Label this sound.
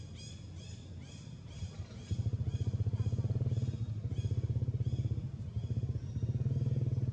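motorcycle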